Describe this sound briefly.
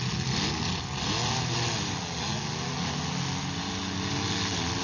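Engines of several demolition-derby compact cars revving up and down over one another.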